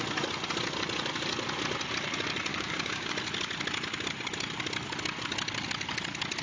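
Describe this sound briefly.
Verner Scarlett 5Si five-cylinder radial engine and propeller of a Fisher Avenger running steadily at low power as the plane rolls and taxis.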